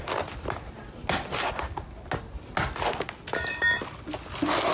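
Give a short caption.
Machete chopping into the dry husk of a mature coconut, with many sharp strikes, mixed with rasping and crackling as the fibrous husk is pried and torn away by hand.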